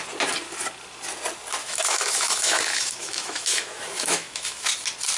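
Snack wrapper and packaging crinkling and rustling in irregular bursts as it is handled, densest about two seconds in.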